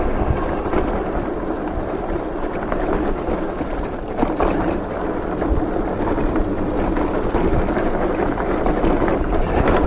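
Super73 electric bike riding over a rough dirt trail: a steady rumble of tyres on dirt and wind on the microphone, with a few short rattles and knocks from bumps, about four seconds in and again near the end.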